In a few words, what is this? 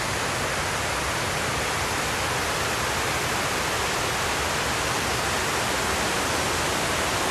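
noise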